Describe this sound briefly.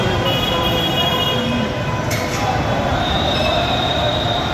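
Steady, loud din of traffic.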